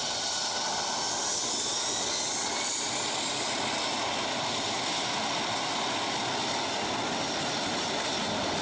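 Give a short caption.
Four jet engines of an Airbus A340 running with a broad rumble.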